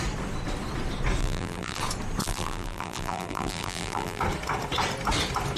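Antique flywheel gas engines running, with irregular sharp knocks and cracks that settle about halfway into a steady clacking of roughly three a second.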